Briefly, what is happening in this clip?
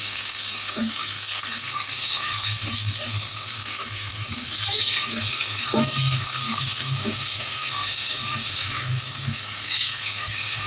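Chopped onion, tomato and green chilli sizzling steadily in hot ghee in an aluminium pan, with occasional light scrapes and taps of a spatula stirring them.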